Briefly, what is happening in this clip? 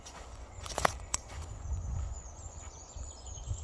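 Outdoor ambience.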